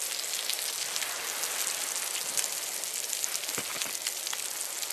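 Pork neck sizzling on a ridged grill plate: a steady hiss full of fine crackles. A single light knock about four seconds in.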